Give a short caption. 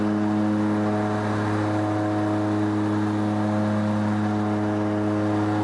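Seaplane's propeller engines droning steadily in flight, heard inside the cabin.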